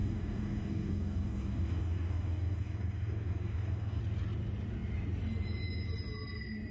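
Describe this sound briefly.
Norfolk Southern freight trains rolling past close by, a manifest of boxcars and tank cars and a double-stack intermodal.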